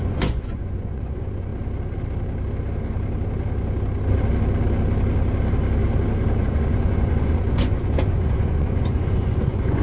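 Truck engine idling steadily, heard from inside the cab, a little louder from about four and a half seconds in, with a few brief sharp clicks.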